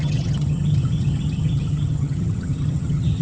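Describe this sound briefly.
Steady low rumble of wind on a phone microphone, with scattered rustling and scuffing in wet grass.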